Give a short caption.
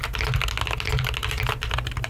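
Custom 60% mechanical keyboard with lubed NovelKeys Cream linear switches on a polycarbonate plate, in a foam-filled walnut case with tape mod and PBT keycaps.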